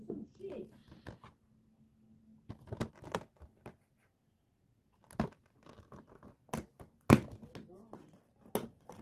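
A plastic DVD case being handled: crinkling with a run of sharp clicks and snaps, the loudest snaps coming three times in the second half.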